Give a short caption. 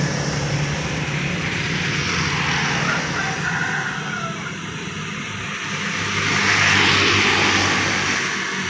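Road traffic of motor scooters and the occasional car passing close by.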